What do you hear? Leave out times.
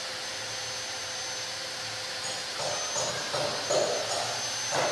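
Steady loud rushing noise with a thin, high, steady whine, like a fan or blower motor running.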